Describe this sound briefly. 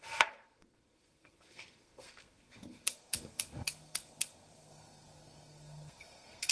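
Chef's knife cutting mushrooms and onion on a wooden cutting board.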